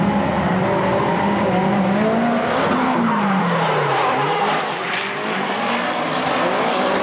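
Nissan S-chassis drift cars in a tandem drift, engines held high in the revs over loud screeching tyres. About three and a half seconds in, one engine's note drops sharply.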